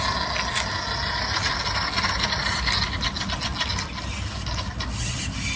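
Nikko Firehawk RC buggy driving over paving stones: its small electric motor and plastic gears whirring, with the tyres scraping on the stone. The sound grows quieter in the second half as the buggy moves away.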